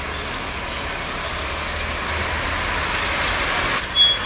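Steady low rumble and hiss, with a brief high-pitched squeal about four seconds in.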